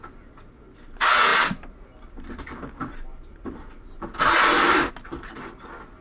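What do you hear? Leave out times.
Panini Prizm football cards being flipped through in the hands, cards slid across one another off the stack.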